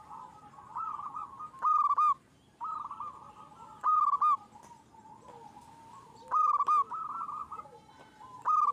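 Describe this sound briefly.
Zebra dove (perkutut) cooing.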